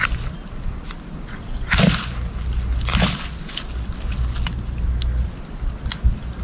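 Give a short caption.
Scattered crunches and small snaps of someone moving about and handling things.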